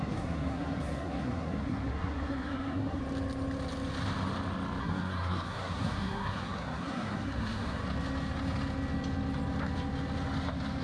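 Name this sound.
heavy machinery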